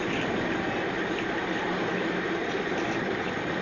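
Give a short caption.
Pot of puti fish curry simmering over the stove fire.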